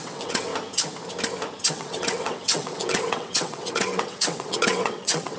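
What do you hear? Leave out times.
Stamping press running a progressive die on 0.32 mm aluminium strip fed from a coil.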